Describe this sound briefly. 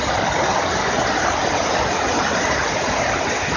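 Fast-flowing river water released from a dam rushing as whitewater below a bridge: a steady, unbroken rush.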